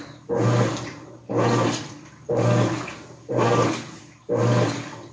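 GE belt-drive top-load washing machine agitating: water churning in the tub with a low hum, in even strokes about once a second, each starting sharply and fading away.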